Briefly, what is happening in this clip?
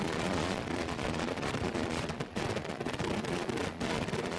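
Firecrackers packed into a burning Ravan effigy going off in a continuous, loud barrage of rapid cracks and bangs.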